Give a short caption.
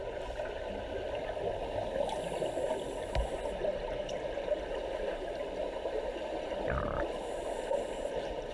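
Underwater pool ambience heard through a camera housing: a steady rushing noise with scuba divers' exhaled bubbles.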